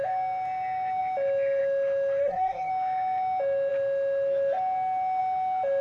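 Railway level-crossing warning alarm sounding a two-tone hi-lo signal, switching between a higher and a lower pitch about once a second, as a train approaches.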